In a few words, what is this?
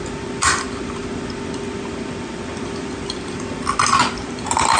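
rice cracker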